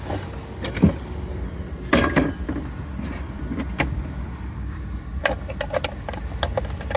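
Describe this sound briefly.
Sharp clicks and knocks of hand tools and small metal and plastic parts being handled as a fuel pump assembly is screwed together.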